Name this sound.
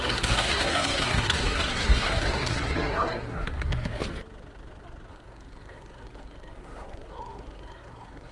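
electric motor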